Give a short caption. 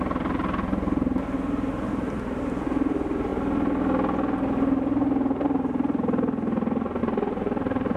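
MV-22 Osprey tiltrotor hovering low in helicopter mode: its two proprotors and turboshaft engines give a loud, steady drone with a low throb underneath.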